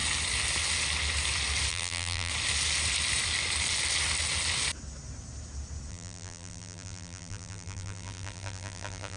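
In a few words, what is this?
frying food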